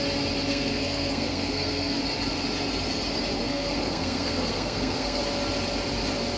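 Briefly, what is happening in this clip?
20 HP rice husk pulverizer, a blower-type hammer mill with cyclone, running steadily: a continuous mechanical hum with a high hiss over it.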